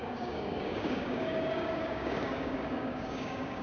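Busy railway station hall ambience: a steady hubbub with the low rumble of a train running on nearby tracks. A steady whine lasts about a second in the middle.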